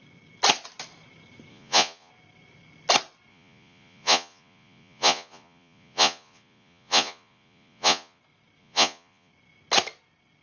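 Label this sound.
airsoft gun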